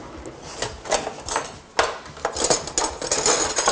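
Metal cutlery clinking and rattling in a kitchen drawer as a knife is picked out. The clicks are scattered at first and then come thick and fast in the second half.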